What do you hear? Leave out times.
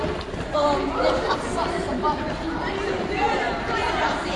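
Overlapping chatter of many children's voices, with the footfalls of kids jogging on a wooden gym floor.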